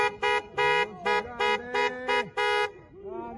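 A horn honked about ten times in quick, uneven blasts, each on the same steady pitch, with voices shouting underneath and talking near the end.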